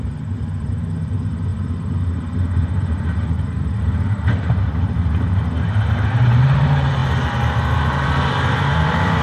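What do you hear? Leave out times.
Drag race cars running down the strip. The engine note builds and climbs in steps.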